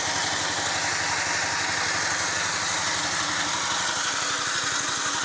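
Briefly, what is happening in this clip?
Small engine of a portable belt-driven cable winch running steadily at an even speed.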